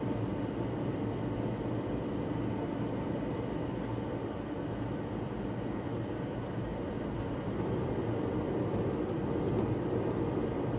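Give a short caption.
Steady running-vehicle noise.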